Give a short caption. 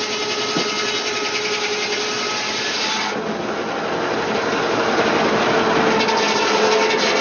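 Large circular saw blade of a steam-powered sawmill ripping through a log with a steady rasping hiss.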